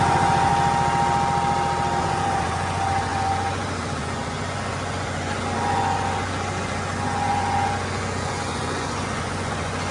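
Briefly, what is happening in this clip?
Old John Deere tractor's engine running steadily while pulling a rock picker.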